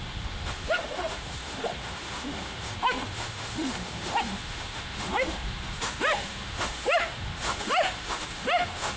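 Wire fox terrier giving short, high-pitched yips during play with a ball, few at first and then coming faster, about two a second, toward the end.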